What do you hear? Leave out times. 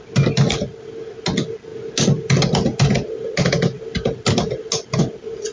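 Typing on a computer keyboard.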